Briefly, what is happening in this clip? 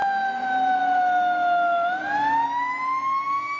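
Federal Q mechanical siren on a fire engine, first blipped in short upward steps.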